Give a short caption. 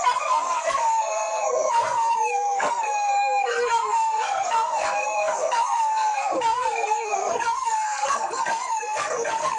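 Dog howling like a wolf, long wavering howls one after another with hardly a break.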